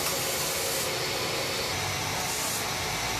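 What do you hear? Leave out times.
A motor running steadily under a loud, even hiss.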